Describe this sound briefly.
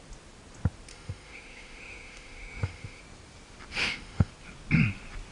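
Young wild boar snorting.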